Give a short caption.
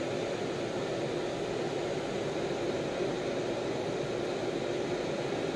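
Steady jet engine and rushing-air noise inside a jet aircraft's cockpit in flight.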